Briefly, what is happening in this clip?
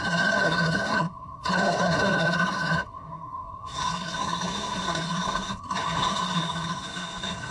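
Wood lathe running with a steady whine while a hand-held gouge cuts a spinning wooden blank.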